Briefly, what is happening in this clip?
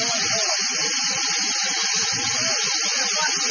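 Steady hiss of steam from a standing GWR Large Prairie 2-6-2 tank locomotive, No. 5199.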